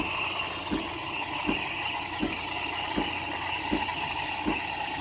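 Saeco Xsmall superautomatic espresso machine steaming milk through its Panarello wand: a steady hiss and gurgle in the pitcher, with a soft thump about every three quarters of a second from the machine's thermoblock steam system.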